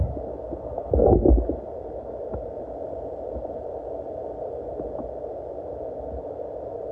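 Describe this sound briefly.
Scattered clicks and knocks of a hand driver against the pickup's tail light and bed pillar while the tail lamp is being removed.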